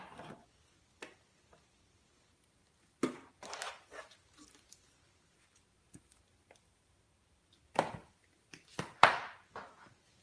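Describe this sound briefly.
Formula tins and boxes being handled and knocked against a wooden shelf and floor.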